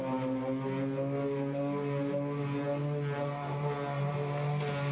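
Cordless Makita random orbit sander running steadily with an even motor hum as it sands back excess epoxy filler on the plywood inside the hull.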